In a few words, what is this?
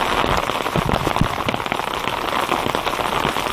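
rain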